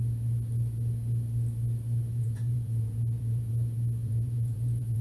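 A steady low hum, unchanging throughout, with nothing else clearly heard.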